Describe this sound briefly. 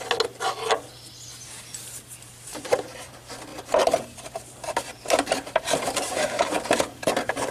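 Hands taking the plastic air pre-heater housing off an Onan generator and pulling out its air filter.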